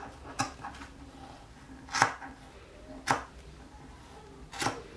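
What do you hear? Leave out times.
Scissors snipping through a crocheted scarf's yarn fringe to trim it even: sharp, irregular snips, some in quick pairs.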